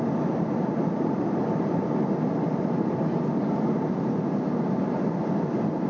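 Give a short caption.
Steady cabin noise of an Airbus A320-232 in cruise, heard inside the cabin: a constant rush of airflow over the fuselage blended with the hum of its IAE V2500 turbofan engines.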